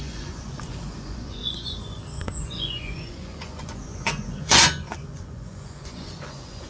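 A single sharp snap about four and a half seconds in, with a lighter click just before it. Faint bird chirps sound in the background.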